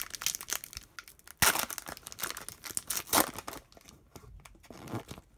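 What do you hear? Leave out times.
Foil wrapper of a Panini Excalibur trading-card pack being torn open by hand.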